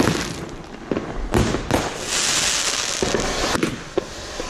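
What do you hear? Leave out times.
Fireworks rockets launching with a hiss and bursting overhead in a rapid run of sharp bangs and crackles.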